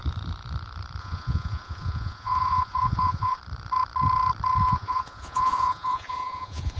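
Morse-code identifier of the Brookmans Park VOR aviation beacon received on a Malachite SDR radio: a steady 1 kHz tone keyed in dots and dashes spelling B-P-K, starting about two and a half seconds in and ending about a second before the end. It sits over a faint steady hum and an uneven low rumble.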